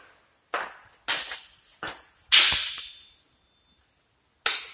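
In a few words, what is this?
footsteps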